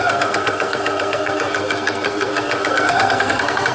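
Juki MCS-1500N coverstitch machine running steadily as it sews a row of stitches, the needles ticking in a rapid, even rhythm over the hum of its motor.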